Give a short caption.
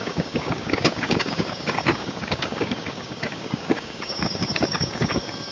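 Riding noise of a motorcycle at freeway speed picked up by a bike-mounted camera: a steady run of rapid rattling clicks with thin high-pitched squeals that come and go.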